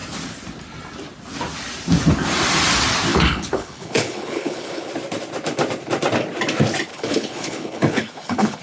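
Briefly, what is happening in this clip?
Large cardboard shipping boxes being handled and pulled apart.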